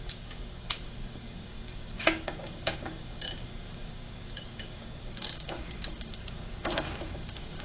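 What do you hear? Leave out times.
Socket ratchet clicking in short, irregular runs as its handle is swung back and forth on a half-inch bolt. It is being turned the wrong way, so the bolt isn't coming loose.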